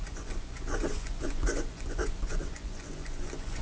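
Asvine P20 fountain pen's medium #6 steel nib writing on Clairefontaine 90 gsm paper: faint, quick scratches of pen strokes as letters are formed. The nib is smooth with just a hint of feedback.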